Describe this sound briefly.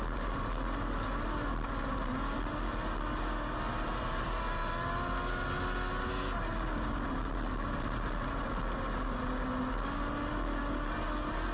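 Dwarf race car's four-cylinder motorcycle engine running hard on a dirt oval, heard from inside the cockpit with wind and tyre noise.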